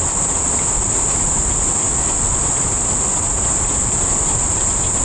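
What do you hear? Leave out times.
Steady, unbroken high-pitched drone of insects, with no other clear sound.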